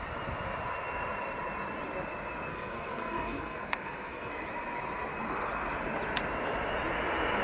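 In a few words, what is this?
jet engine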